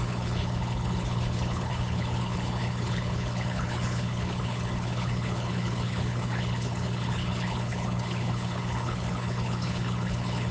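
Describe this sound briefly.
Aquarium filter and air stone running: a steady trickle and bubbling of water over a constant low pump hum.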